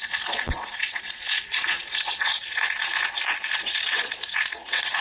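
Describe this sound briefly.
Tadka sizzling: mustard seeds, dried red chillies and curry leaves spluttering in hot cooking oil in a saucepan.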